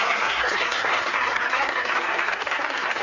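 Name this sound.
audience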